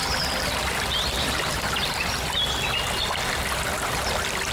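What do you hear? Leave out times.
Running water trickling and splashing steadily, with many quick high chirps over it, like small birds calling.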